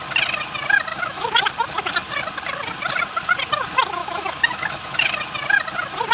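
A man's voice sped up into fast, high-pitched chattering, with no words that can be made out.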